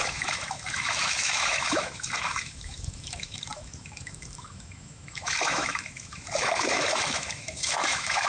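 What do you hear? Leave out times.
Shallow muddy water splashing and sloshing in irregular bursts as a woven bamboo fishing basket is scooped through it and lifted out, with water trickling as it drains from the basket.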